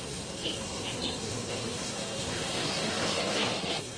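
Natural outdoor ambience: a steady rushing hiss with four short, high bird chirps scattered through it. The hiss drops away abruptly near the end.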